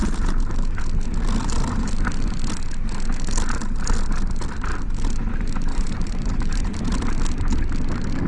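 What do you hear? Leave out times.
Mountain bike rolling downhill on a dirt fire road: tyres crunching over dirt and gravel with frequent small rattles and clicks from the bike, under steady wind rumble on the camera microphone.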